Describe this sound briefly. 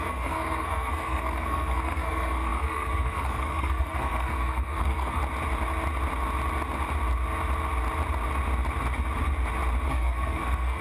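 Racing tunnel-hull jet boat's engine running hard at racing speed, heard from the cockpit as a steady loud drone with a strong low rumble.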